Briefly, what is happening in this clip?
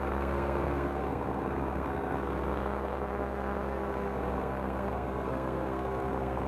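Paramotor engine and propeller running steadily in flight, the revs rising and falling a few times.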